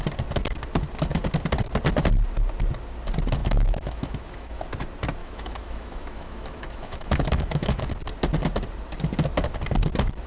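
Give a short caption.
Computer keyboard typing: quick runs of clicking keystrokes with short pauses between them, over a low rumble.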